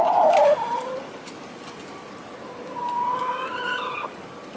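Hens calling while they feed: a short wavering call at the start and a longer drawn-out call about three seconds in.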